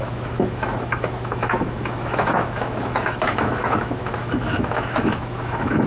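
Irregular light clicks, knocks and scrapes of hands handling wiring and fittings on a kayak, with a steady low hum underneath.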